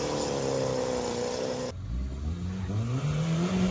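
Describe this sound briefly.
Off-road 4x4 engines revving under load, the pitch rising and falling again and again, with abrupt changes in the sound a couple of times.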